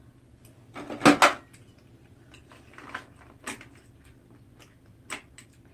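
Metal utensil clicking and scraping against grilled oyster shells and a metal serving tray, with two louder clatters about one and a half seconds in and a few lighter clicks after.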